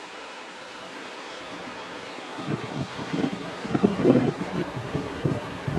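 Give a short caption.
Class 390 Pendolino electric train passing through a station at speed.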